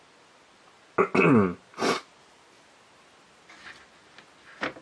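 A person clears their throat with a short cough about half a second in. Faint light clicks of small parts being handled in a plastic parts tray follow near the end.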